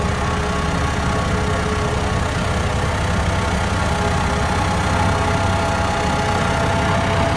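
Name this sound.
road roller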